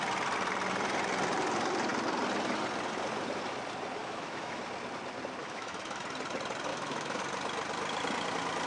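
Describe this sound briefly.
Vintage Fordson tractor engines running as the tractors drive past one after another, the sound swelling as each one comes close and fading between them.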